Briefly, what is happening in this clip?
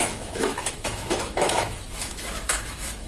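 Irregular clicks, knocks and scrapes of hands and a screwdriver working on plastic miniature circuit breakers in a distribution board.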